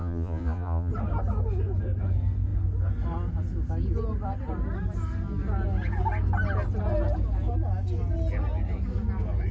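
Passengers talking indistinctly inside a moving cable car cabin, over a steady low rumble.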